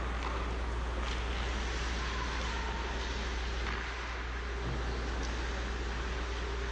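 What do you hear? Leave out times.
Ice hockey rink sound: skates scraping and sticks clicking on the ice over the arena's steady low hum, with faint distant voices and a few sharp clicks.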